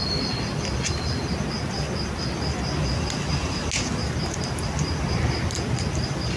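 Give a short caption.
A cricket chirping steadily, a high, quick, even pulse.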